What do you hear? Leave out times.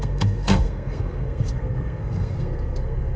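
Steady low rumble of a Mercedes-Benz car heard from inside the cabin, with a few light clicks scattered through it.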